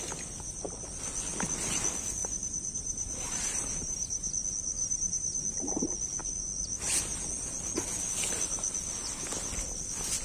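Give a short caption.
Steady, high-pitched trilling of an insect chorus in the bankside grass, with scattered light knocks and rustles of fishing tackle being handled.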